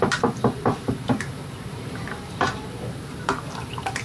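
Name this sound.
spoon stirring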